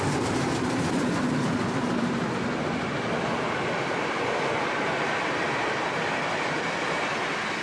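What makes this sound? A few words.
steam train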